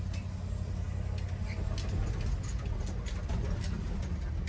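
Ford F600 truck's engine running, heard from inside the cab as a steady low drone, with scattered sharp clicks and knocks over it.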